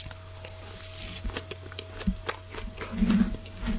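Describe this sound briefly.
Frozen matcha shaved ice being crunched in the mouth and scooped from a plastic tub with a metal spoon: a dense, irregular run of crisp cracks and crackles with scraping. A faint steady hum runs underneath.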